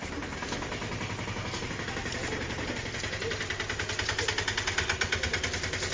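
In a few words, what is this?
engine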